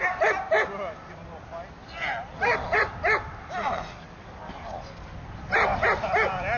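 A young German Shepherd making short vocal sounds while it grips a bitesuit sleeve, mixed with a man's voice, in three bursts: near the start, in the middle and about three-quarters of the way through.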